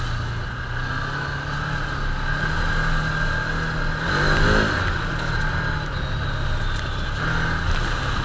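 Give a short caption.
Can-Am Commander 1000 side-by-side's V-twin engine running under way, heard from the driver's seat, its engine speed rising and falling as it drives, with tyre and wind noise on a wet gravel trail.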